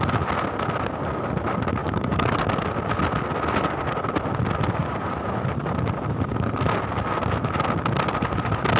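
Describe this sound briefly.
Wind rushing over the microphone of a moving motorcycle, with its engine running steadily underneath and a faint steady whine.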